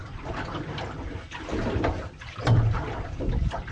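Sea water sloshing and lapping against a small boat's hull, with one sharp knock a little past halfway that is the loudest sound.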